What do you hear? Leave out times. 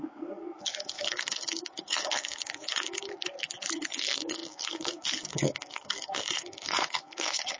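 Wrapper of an Upper Deck Ice hockey card pack being torn open and crinkled by hand.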